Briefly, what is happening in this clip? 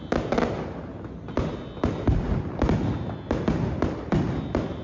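Aerial fireworks bursting: a dense, near-continuous run of sharp bangs and crackles.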